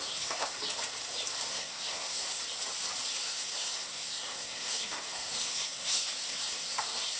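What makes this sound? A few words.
cattle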